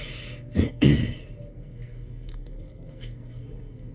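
A woman clears her throat twice in quick succession about a second in. This is followed by faint rustling and ticking of paper pages as a paperback guidebook is leafed through.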